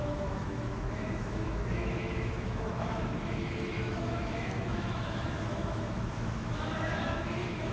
church singers rehearsing, Houston, Texas - church singers
*Binaural* Heard this group practicing from outside a classroom just after voting. I don't speak spanish, and don't recognize the hymn, but will say that hearing/seeing this group in this candid way calmed me right down after waiting in line for three hours to vote with too many other people.
Church Audio CA14>Tascam DR100 MK2